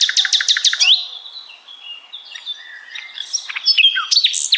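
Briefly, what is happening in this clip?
Small songbirds singing: a string of varied chirps and short whistled phrases.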